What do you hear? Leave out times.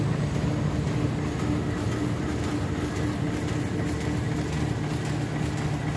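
Triumph 5QT flat-handle paper bag machine running in production, feeding kraft paper web through its rollers: a loud, steady mechanical din over a constant low hum.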